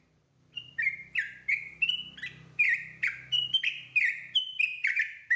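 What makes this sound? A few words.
bulbul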